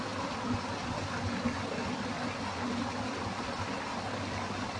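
Small waterfall pouring into a rock pool, a steady even rush of water.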